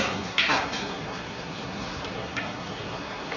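Snooker shot: a sharp click of the cue tip striking the cue ball, then a second click about half a second later as the cue ball hits a red, with a faint tick a couple of seconds on.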